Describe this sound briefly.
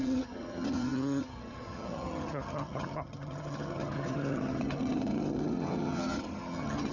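GPX Moto TSE250R single-cylinder four-stroke dual-sport engine under way, its exhaust fitted with a FISCH spark arrestor insert. The revs rise and fall repeatedly as the bike is ridden over rough ground.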